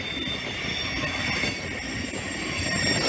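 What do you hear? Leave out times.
Freight train tank cars rolling past on a curve: a steady rumble of wheels on rail with wheel flange squeal and occasional clacks over rail joints.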